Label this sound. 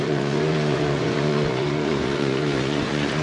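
outboard motor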